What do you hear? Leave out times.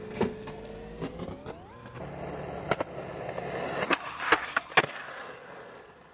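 Skateboard wheels rolling over concrete, with sharp cracks of the board popping and landing several times.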